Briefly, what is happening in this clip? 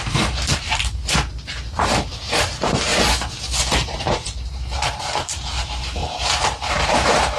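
Diamond painting canvas and its release cover rustling and crackling in irregular scrapes as the canvas is handled and rolled backwards to flatten it.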